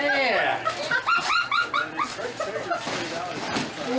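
A woman's high-pitched laughter: a long squeal that rises and falls, then quick rhythmic bursts of laughing that die away.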